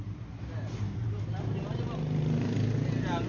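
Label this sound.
vehicle engine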